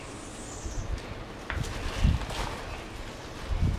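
Soft rustling and handling of the kite's leading-edge fabric and bladder as the bladder end is slid in, with a faint click and a couple of low dull thumps.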